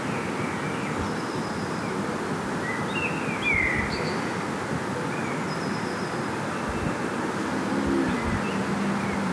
Soundscapes > Nature
Forest ambience 01
Stereo recording of forest with birds and cars in the background.